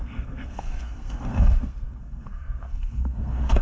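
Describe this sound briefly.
A fallen dirt bike being heaved upright out of snowy brush: rustling and scraping of twigs and snow.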